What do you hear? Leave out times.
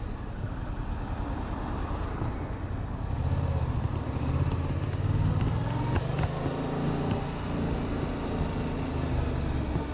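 Yamaha MT-07's 689 cc parallel-twin engine running under way at low road speed, its revs rising and falling several times as the throttle is opened and closed.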